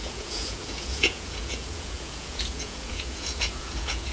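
Close-miked chewing of a mouthful of chicken fried rice: scattered soft, wet mouth clicks and smacks.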